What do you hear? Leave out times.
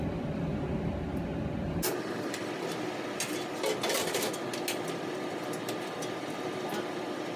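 Steady hum of running furnace-room equipment, with a faint held whine over a low rumble. Now and then a sharp click or knock as furnace parts and a cardboard parts box are handled.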